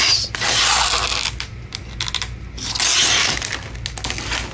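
CGC graded comic slabs in Mylar bags being flipped through and pulled from a cardboard box: crinkling of the bags and light clacks of the hard plastic cases. Two bursts of crinkling, one at the start and one about three seconds in, with scattered clicks between.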